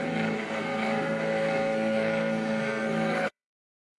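A steady mechanical hum made of several held tones, with no change in pitch. About three and a half seconds in, the sound cuts out abruptly to dead silence.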